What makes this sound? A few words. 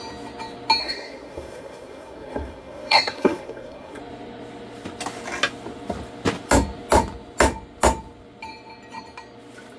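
power tool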